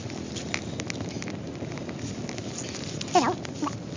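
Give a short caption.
Small wood fire crackling, with scattered sharp pops.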